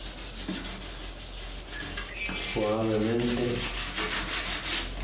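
Fine 400-grit sandpaper rubbed by hand in quick back-and-forth strokes over the dried sealer coat on wooden drawer fronts, lightly scuffing the finish smooth before the next coat. A short vocal sound comes about three seconds in.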